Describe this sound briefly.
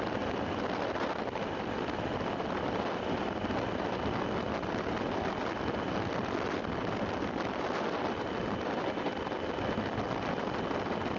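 Wind rushing over the microphone of a camera on a motorcycle cruising at about 45 mph, with the bike's engine running steadily underneath and a faint steady high whine.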